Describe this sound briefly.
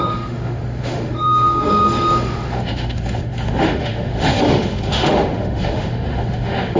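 Heavy electrical cables and tools being handled at a panel: scrapes and sharp knocks.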